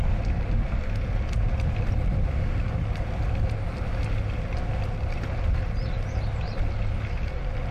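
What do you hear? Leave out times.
Wind buffeting the microphone over the low rumble of a DAHON K3 folding bicycle rolling along.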